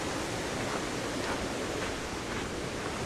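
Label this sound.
river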